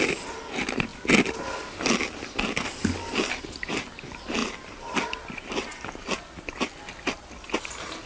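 A person slurping and chewing instant noodles eaten fast by hand, a quick run of short, irregular slurps and wet mouth sounds.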